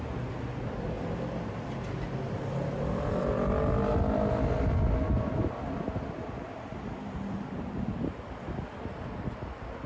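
Steady city traffic rumble, with one vehicle passing that swells to its loudest about three and a half to four and a half seconds in, a pitched whine sliding slightly down as it goes by, then fades back into the traffic.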